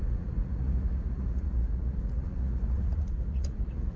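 Steady low rumble of a car's engine and tyres on the road, heard from inside the cabin while driving at speed, with a few faint ticks in the second half.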